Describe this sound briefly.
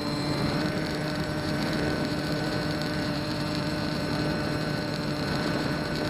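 Electric motor of a Bixler RC foam plane, heard through its onboard camera: a steady whine over rushing air.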